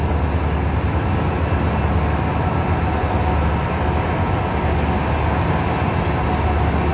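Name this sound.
towboat engine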